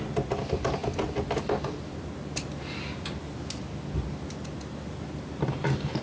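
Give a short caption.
Small Phillips screwdriver and screws clicking and tapping against the Dell Inspiron 15 3501's plastic base panel as the base screws are put back in. Irregular light clicks.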